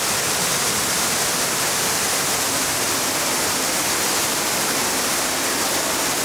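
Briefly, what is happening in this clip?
A waterfall plunging into its pool: a steady, even rush of falling water that does not change.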